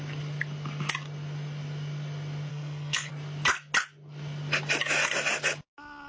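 A battery-powered green plastic toy runs with a steady motor hum, broken by a few knocks and a rattling stretch as the cat paws at it. Near the end a cat gives a loud drawn-out meow that rises and falls.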